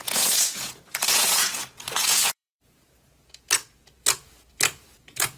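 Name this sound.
slime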